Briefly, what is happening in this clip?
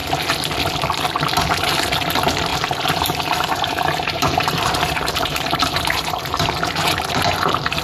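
A plastic spoon stirring thick chicken curry sauce in a stainless steel pot: wet, sloshing stirring with irregular clicks of the spoon against the pot.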